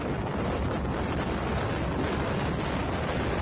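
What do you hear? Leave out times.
Steady, loud wind buffeting the microphone, an even rushing noise with no breaks.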